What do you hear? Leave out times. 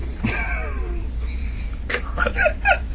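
Men laughing.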